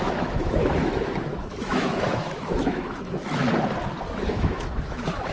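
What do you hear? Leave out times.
Wind buffeting the microphone over water splashing and sloshing as a kayak is paddled across open water.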